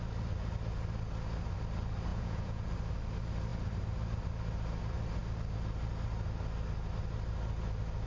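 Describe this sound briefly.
Piper PA-28 Warrior III's four-cylinder Lycoming engine and propeller running steadily in descent, a constant low drone heard inside the cockpit.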